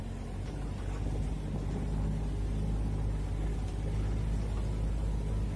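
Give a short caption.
Off-road vehicle's engine running as it drives slowly across a waterlogged grass field, heard from inside the cab.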